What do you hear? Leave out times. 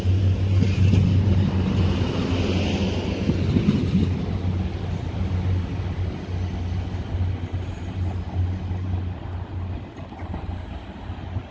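Transport for Wales Class 175 diesel multiple unit's engines running with a steady low drone that fades gradually.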